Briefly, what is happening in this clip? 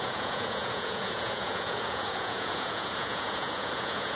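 A waterfall in full flow.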